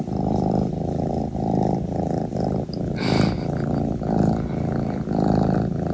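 Maine Coon kitten purring softly and steadily, the purr swelling and fading with each breath about every two-thirds of a second. A brief rustle of fingers in fur comes about halfway through.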